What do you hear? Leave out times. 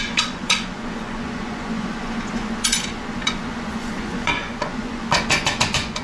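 Copper gelatin mold and glass plate clinking and knocking as they are handled and set together on a wooden counter: scattered sharp taps.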